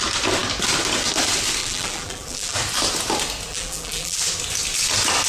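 Plastic candy wrappers, the bag and foil of Kinder Schoko-Bons, crinkling as they are handled and unwrapped by hand: a run of short crackling rustles.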